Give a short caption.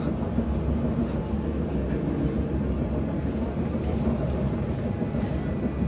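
Jerusalem Light Rail tram running, heard from inside the car as a steady low rumble.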